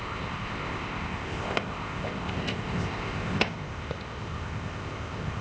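Steady low background hum of room noise, with three faint light clicks about a second apart near the middle.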